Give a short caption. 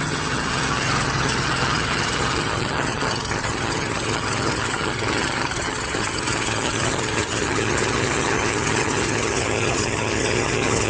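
Small engine of a mini power weeder (rotary tiller) running steadily under load while its rotary tines churn through soil.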